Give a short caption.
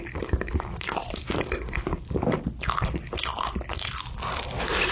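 Close-up mouth sounds of a person biting into and chewing sweet bread: irregular wet clicks and soft crunches of mastication.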